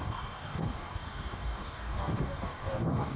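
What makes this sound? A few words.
voices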